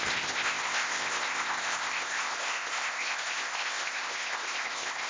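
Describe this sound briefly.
Studio audience applauding: dense, even clapping that starts suddenly and holds at a steady level.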